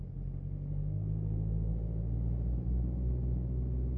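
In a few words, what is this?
car exhaust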